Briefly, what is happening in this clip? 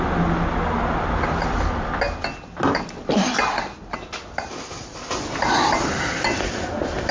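China teacups and saucers clinking on a tray as a tea set is put down on a table.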